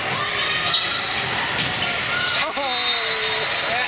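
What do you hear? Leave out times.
Indoor volleyball rally: sharp slaps of hands and arms on the ball, and shoes squeaking on the court floor, with players calling out.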